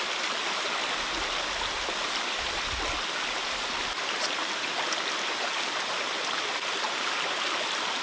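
A steady, even rushing noise like running water, with a few faint clicks.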